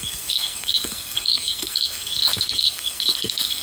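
Crickets and other night insects chirping in repeated short, high trills, with a few soft footfalls in grass.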